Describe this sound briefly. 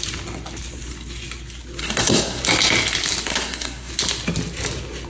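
Hands crushing and crumbling soft, freshly pasted (reformed) chalk blocks into loose chalk powder: irregular crisp crunches and soft powdery crumbling.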